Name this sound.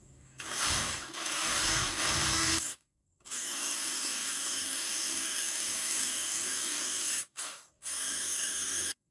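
electric drill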